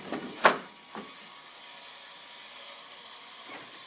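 A single sharp, hard knock, with a few fainter knocks before and after it and a couple more near the end.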